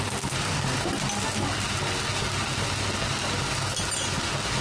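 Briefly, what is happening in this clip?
Onion uttapam frying in oil on a hot flat dosa pan, topping side down after the flip: a steady sizzle, with a few light clicks now and then.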